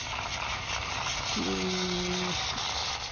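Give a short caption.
Battery-powered Plarail toy trains running on plastic track: a steady whir of their small gear motors, with light clicking of wheels on the track.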